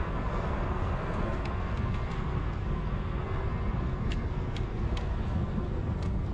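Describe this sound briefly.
Steady rumble of wind and rolling noise on a bike-mounted camera during a bicycle ride, with a faint even hum and frequent small clicks and rattles from bumps in the pavement.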